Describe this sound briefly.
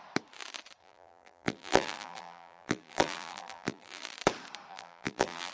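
'Hostile Takeover' 25-shot consumer fireworks cake firing in sequence.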